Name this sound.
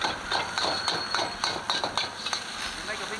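wok ladle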